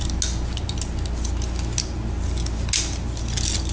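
Metal handcuffs being handled, giving a few sharp metallic clicks. The two loudest come about half a second in and just before three seconds, with a steady low hum underneath.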